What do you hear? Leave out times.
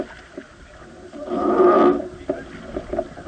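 Wooden oar of a river boat creaking against its mount with each rowing stroke.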